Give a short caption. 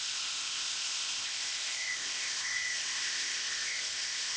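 Handheld power tool cutting away the rough excess edge of a fiberglass helmet shell.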